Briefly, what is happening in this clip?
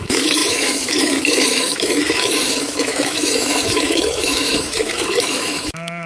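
Cow being milked by hand into a metal bowl.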